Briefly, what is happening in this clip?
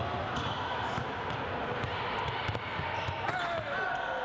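Basketballs bouncing on a hardwood gym floor, with players' shouts and chatter echoing in a large hall.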